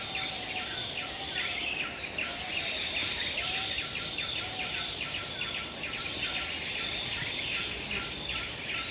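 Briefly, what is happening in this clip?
Outdoor ambience: a steady high insect drone, with birds calling on and off and a few sharp clicks and knocks.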